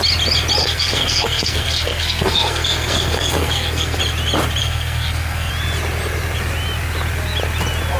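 Birds singing in the open: a quick run of short high chirps over the first few seconds, then scattered arching whistled notes. A steady low hum runs underneath.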